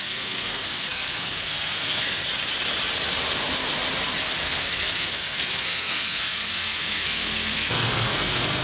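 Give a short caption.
Hot cooking oil sizzling loudly in a frying pan as pieces of raw giant gourami fish deep-fry.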